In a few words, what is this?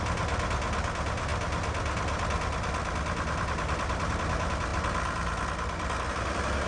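tractor engine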